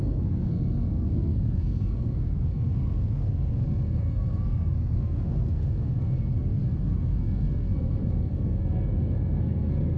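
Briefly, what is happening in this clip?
Airliner cabin noise: a steady, loud, low rumble of jet engines and rushing air heard from inside the passenger cabin, with a few faint steady high tones over it.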